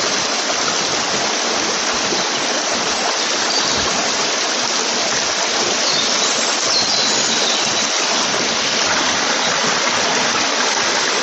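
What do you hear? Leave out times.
Steady, even rushing noise like a running stream, unchanged across the whole stretch, with no single sound standing out.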